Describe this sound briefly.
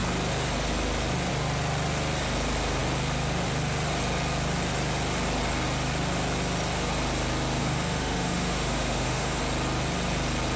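Gasoline-engine walk-behind diamond floor grinder running steadily and loudly, its diamond head grinding epoxy coating off a concrete floor.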